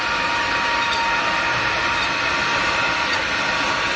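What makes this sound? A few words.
insertion machine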